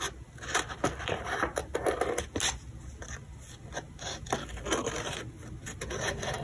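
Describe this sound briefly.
Scissors snipping through sketchbook paper: a faint, irregular run of short cuts, with the paper rustling as it is turned between snips.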